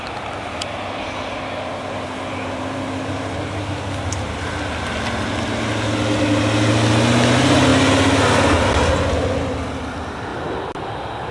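Maserati Khamsin's V8 engine as the car drives past. The engine note grows louder and climbs in pitch as it pulls, is loudest about seven and a half seconds in, then fades as the car moves away.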